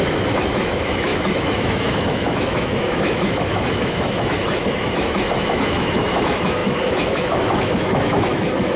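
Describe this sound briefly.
A train running past on the tracks, loud and steady.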